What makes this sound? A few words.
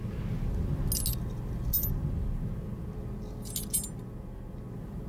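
drone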